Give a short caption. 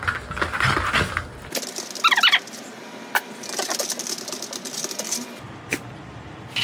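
A small dog's claws and paws scrabbling and clicking on a floor mat as it spins chasing its tail, in two spells.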